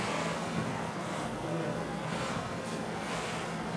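Steady rushing noise with a low hum underneath.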